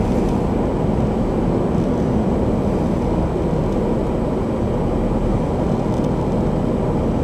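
Steady low rumble inside a stationary car's cabin, unchanging throughout.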